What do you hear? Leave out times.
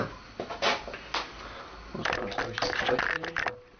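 Metal tools and workpieces being handled on a workbench: a run of sharp knocks and clanks, a few ringing briefly.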